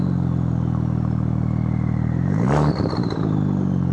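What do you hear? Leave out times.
Audi B5 S4's twin-turbo 2.7-litre V6 through a custom 4-inch single exhaust with a Vibrant muffler, idling with a few sharp throttle blips.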